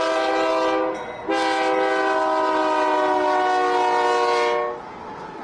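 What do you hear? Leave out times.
Horn of two BNSF diesel locomotives leading a freight train: a few shorter notes.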